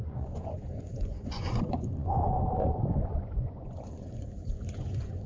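A diver in a wetsuit climbing over the side into a small fibreglass boat: knocks and scuffs against the hull and water splashing, over a steady low rumble.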